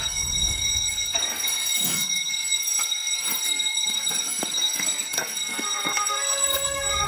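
Smoke alarm sounding a continuous high-pitched tone, with scattered irregular crackles from the fire. Lower tones join about six seconds in.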